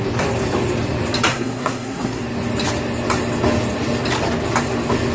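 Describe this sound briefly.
Semi-automatic cone ice cream crimping machine running with a steady motor hum.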